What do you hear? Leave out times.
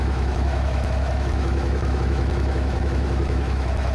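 Boat engine idling with a steady low drone.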